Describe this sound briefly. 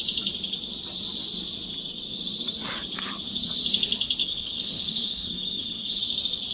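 Insects calling: a steady high, pulsing trill underneath.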